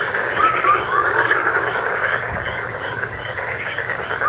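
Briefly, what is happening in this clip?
Wetland ambience: a dense chorus of frogs calling.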